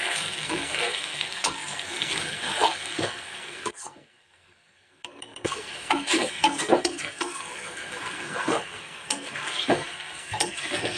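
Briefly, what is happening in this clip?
Spiced chicken and fried potato pieces sizzling in oil in a metal kadai while a spatula stirs and scrapes the pan, with small clinks of metal on metal. This is the kosha stage: the masala is cooked down until the oil separates at the sides.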